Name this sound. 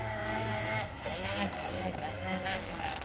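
engine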